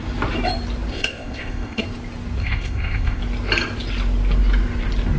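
Metal forks clinking and scraping against glass bowls of black bean noodles, a scattering of light separate clicks, with soft eating sounds as the noodles are chewed.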